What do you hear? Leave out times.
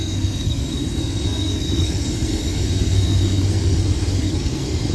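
Norfolk Southern freight train climbing the grade on the Horseshoe Curve: diesel locomotives running with a low, steady rumble and a continuous high wheel squeal from the curve.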